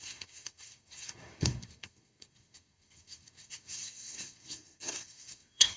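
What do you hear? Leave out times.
Ratchet with a hex bit socket on the fill plug of a BMW E30 rear differential, loosening it: faint scattered metallic clicks and clinks.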